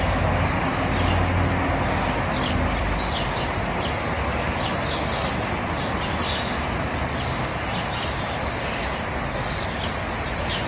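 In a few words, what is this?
bird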